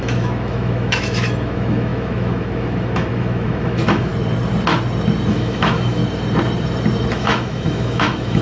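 Two metal spatulas chopping a chocolate bar on the steel plate of a rolled ice cream cold plate: sharp metallic clacks about once a second through the second half, with a few lighter taps earlier, over a steady low hum.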